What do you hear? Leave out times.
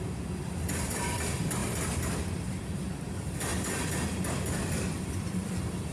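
Freight train of boxcars rolling past.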